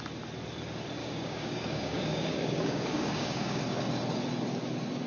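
A motor vehicle passing: a steady engine hum with road noise that swells to a peak about two and a half seconds in and then fades again.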